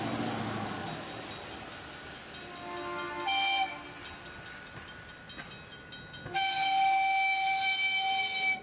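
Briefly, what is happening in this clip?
Level-crossing warning bell ringing steadily as a backing passenger train approaches, sounding a multi-note air horn.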